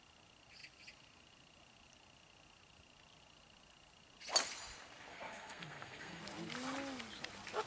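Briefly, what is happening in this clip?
Driver striking a golf ball off the tee.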